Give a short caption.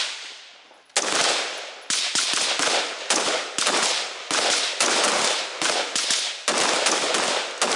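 Rifle fire from several shooters at once, the shots overlapping into a dense volley.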